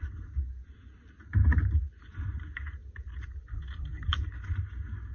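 Desk handling noise from a postcard and a paint pen being picked up and moved about: low rumbling bumps with a dull thump about one and a half seconds in and a few light clicks.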